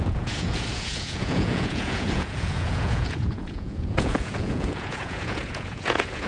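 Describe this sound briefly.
Wind buffeting the microphone of a camera on a fast-moving skier, with skis hissing and scraping over snow.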